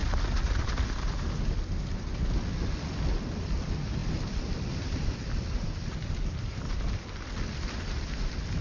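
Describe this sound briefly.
Wind buffeting a helmet-mounted camera microphone, over the steady rumble of a mountain bike's tyres on a rough dirt trail at speed, with the frame and drivetrain rattling in many small clicks.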